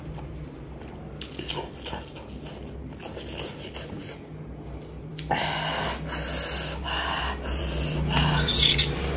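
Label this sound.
fork and pan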